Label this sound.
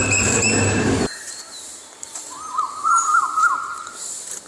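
bird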